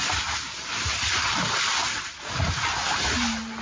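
Rustling and handling of a black fabric bag as its contents are taken out, an uneven scraping and crinkling with small knocks. A steady low tone comes in near the end.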